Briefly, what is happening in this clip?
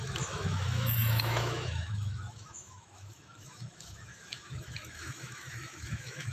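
Riding a bicycle along a concrete street: a low rumble of wind and road noise with a few knocks from the bike.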